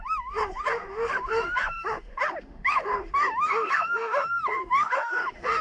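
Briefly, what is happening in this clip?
Several excited German shorthaired pointers howling, yipping and barking together inside a car, with overlapping rising and falling howls and some long held notes.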